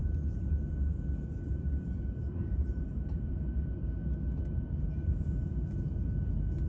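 Inside the cabin of a Boeing 737-600 taxiing after landing: its CFM56-7B jet engines at idle give a steady low rumble with a thin, steady high whine above it.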